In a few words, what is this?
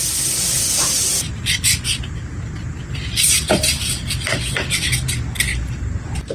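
wood veneer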